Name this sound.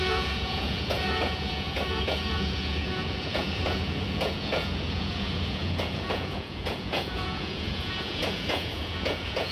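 train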